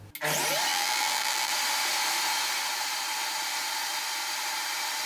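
A click of the control, then a high-performance blender with a stainless steel jug starts about a third of a second in, spins up with a rising whine and runs steadily at high speed. It is blending a thick mousse of dates, cocoa and coconut milk for the second time, whipping air into it.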